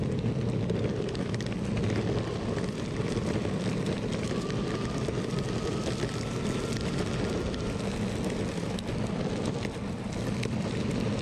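Steady rumble of wind and road noise while riding an electric longboard, with a faint whine that rises slightly about four and a half seconds in.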